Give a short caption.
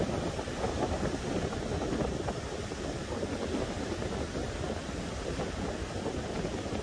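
Sea surf breaking and washing up a pebbly shore, with strong wind buffeting the microphone in a steady, low rush.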